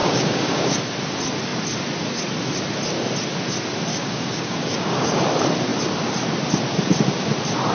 Kotayk, Arménie - Wind in the tall grass
Into a volcanoes mountains landscape, wind is powerfully blowing into the tall grass. A small locust is singing.
Armenia, 5 September